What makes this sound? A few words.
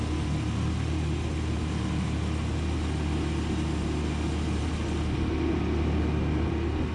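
outboard motor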